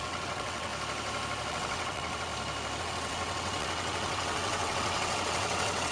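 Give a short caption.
Old Massey Ferguson tractor's engine running steadily while it pulls a reaper-binder through wheat, growing louder as it comes closer.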